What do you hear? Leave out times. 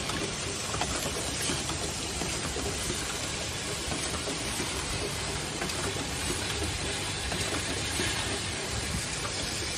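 Automatic hinge assembly machine running: a steady clatter and hiss from its air-driven cylinders and indexing table, with frequent small sharp clicks.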